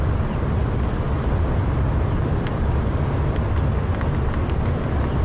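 Steady low outdoor rumble, with a few faint ticks about two and a half seconds in and again near the end.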